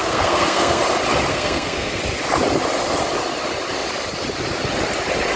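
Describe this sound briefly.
Small sea waves breaking and washing up a sandy beach.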